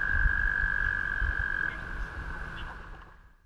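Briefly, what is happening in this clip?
Frogs trilling in one steady, unbroken high note, with faint scattered chirps above it.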